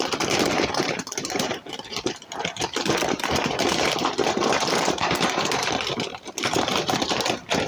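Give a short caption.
Plastic fidget toys and crinkly plastic bags being rummaged through in a plastic storage bin.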